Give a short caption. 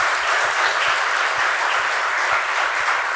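Audience applauding, steady.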